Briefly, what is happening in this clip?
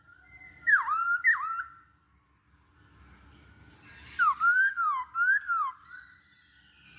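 Masked laughingthrush (poksay Hongkong) calling.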